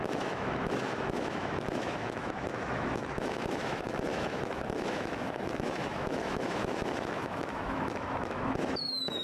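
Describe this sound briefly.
A 138-shot consumer fireworks cake firing: a rapid, continuous barrage of launches and bursts with crackling.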